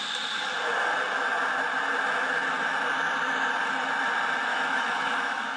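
Steady whirring hiss with no speech, holding an even level and fading away at the very end.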